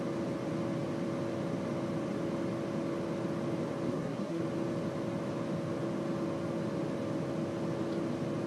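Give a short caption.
Steady running noise inside a moving train, with a constant hum.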